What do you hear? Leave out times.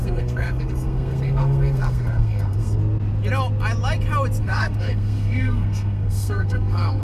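Turbocharged 1.8-litre Mazda BP inline-four of an NA Miata heard from inside the cabin while driving, holding a steady engine note.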